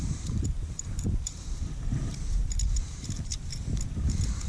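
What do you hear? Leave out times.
Small metal clinks and jingles of a buzzbait's blade and hook being handled while it is worked free from a largemouth bass's mouth, over a heavy low rumble on the microphone.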